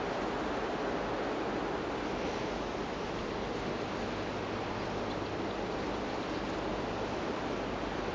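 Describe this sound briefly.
Steady harbour background: the low, even rumble of tugboat and ship engines mixed with the wash of water and some wind.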